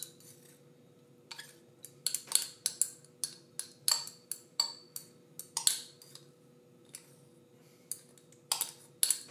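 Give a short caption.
Glass stirring rod clinking and scraping against the inside and rim of a glass beaker as thick gel is scraped out into a glass jar.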